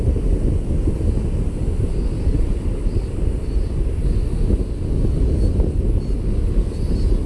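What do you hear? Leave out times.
Wind rushing over the microphone of a flying paraglider, a steady low rumble.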